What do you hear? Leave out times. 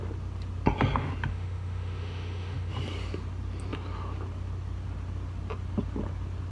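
A man sipping and swallowing beer from a pint glass.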